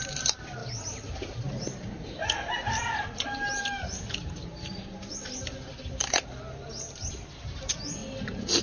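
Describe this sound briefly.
A rooster crowing a couple of times, with small birds chirping over it throughout in quick, falling chirps.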